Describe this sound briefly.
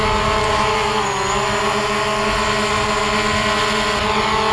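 DJI Mavic Pro quadcopter drone hovering just after takeoff.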